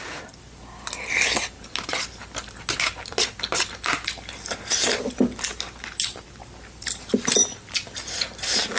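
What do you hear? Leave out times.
Close-up eating sounds: chewing, with scattered sharp clicks and a few ringing clinks of metal chopsticks and spoon against ceramic bowls.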